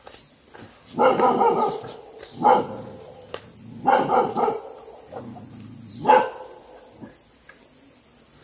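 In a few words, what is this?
dog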